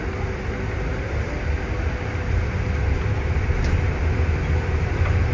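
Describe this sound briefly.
City bus running, heard from inside the passenger cabin: a steady low engine and road rumble.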